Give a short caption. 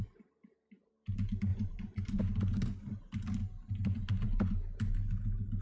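Typing on a computer keyboard: irregular key clicks as a line of text is entered.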